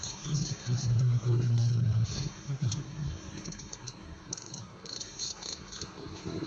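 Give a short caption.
Spinning fishing reel being cranked by hand while it is serviced.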